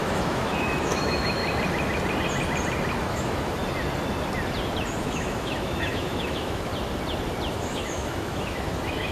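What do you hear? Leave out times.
Woodland songbirds calling.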